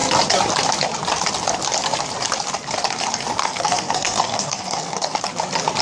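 Many horses' hooves clip-clopping on an asphalt road as a mounted column walks past, the strikes overlapping irregularly over a steady rushing noise.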